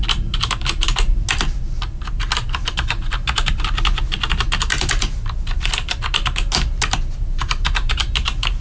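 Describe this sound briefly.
Typing on a 1STPLAYER Steampunk full-size mechanical keyboard fitted with brown switches: a rapid, continuous run of key clicks and clacks, broken by a few short pauses.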